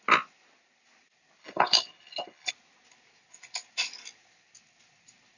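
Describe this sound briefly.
Scattered clinks, knocks and rustles of hands handling a chainsaw's aluminium handle and its wiring with crimped ring terminals.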